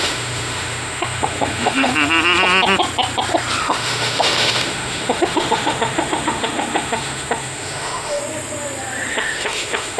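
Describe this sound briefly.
A native rooster giving rapid strings of clucks and squawks as it is caught and handled.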